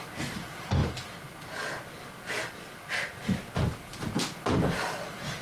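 Burpees with jump landings: feet and hands thudding on an exercise mat over a wooden floor, the heaviest landings about half a second in and near the end, with short hard exhaled breaths between them.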